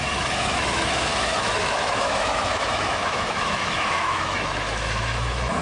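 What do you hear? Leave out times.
Heavy trucks' diesel engines running as they drive past on a road, one after another.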